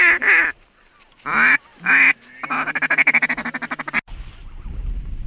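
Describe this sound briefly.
Snow goose calls blown by the hunters at an incoming flock.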